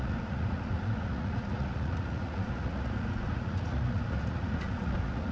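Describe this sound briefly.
Egg and cheese sandwich frying in a nonstick pan, a steady sizzle over a constant low hum.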